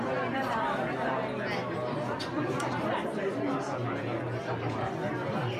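Many people talking at once: the overlapping chatter of a crowded room, with no single voice standing out.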